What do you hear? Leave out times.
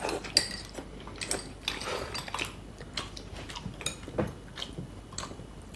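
Chopsticks clicking against ceramic bowls and plates, with chewing in between: many small, irregular clicks.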